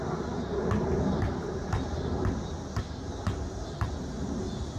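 A basketball dribbled on a concrete driveway: seven sharp bounces at an even pace of about two a second, starting about half a second in and stopping a little past the middle.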